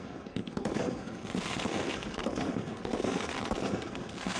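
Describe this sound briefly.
Maximum Showtime Category 3 combination roman candle firework firing a steady string of shots that burst in crackling stars.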